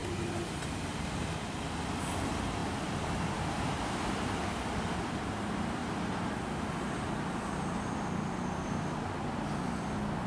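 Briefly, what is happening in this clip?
Steady train and road noise as a diesel railcar runs away down the line.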